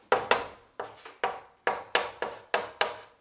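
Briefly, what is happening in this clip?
Chalk writing on a chalkboard.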